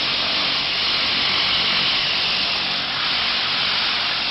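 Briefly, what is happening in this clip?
High-pressure water jet from a pressure-washer lance blasting rust and dirt off a large metal pipe: a steady, loud hiss of spray, with a faint low hum underneath.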